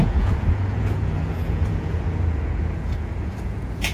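Street traffic: a steady low engine rumble with a constant low hum.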